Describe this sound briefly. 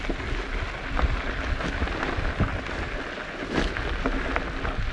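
Bicycle tyres crunching over a gravel road, with many small crackles and wind rumbling on the microphone.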